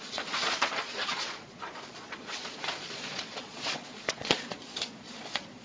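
Printed paper sheets rustling as pages are lifted and turned by hand, with a few sharp crinkles of the paper between about three and a half and five seconds in.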